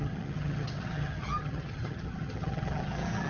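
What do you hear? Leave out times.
Small motorcycle engine running at low speed close by, creeping along.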